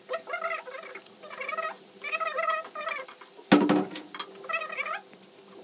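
A cat meowing repeatedly, about six or seven short pitched calls. About three and a half seconds in there is a sharp clank, fitting the steel spatula striking the iron pan while the potatoes are stirred.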